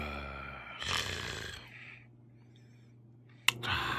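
A low, drawn-out vocal sound from a person, twice in the first two seconds, the second one breathier, followed by a faint steady hum.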